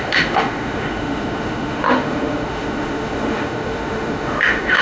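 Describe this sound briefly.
Large kitchen knife cutting through a baked pot pie crust, with about seven sharp clicks and taps as the blade meets the crust and the pie dish.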